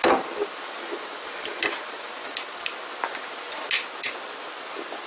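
Sharp plastic clicks and knocks as the control panel of an inkjet platewriter is worked loose and lifted off its housing, a scattering of light ticks with two loud clicks in quick succession about three and a half seconds in.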